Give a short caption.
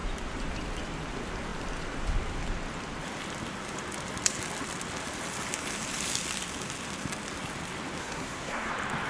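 Egg and vegetables sizzling on a hot stone over a campfire.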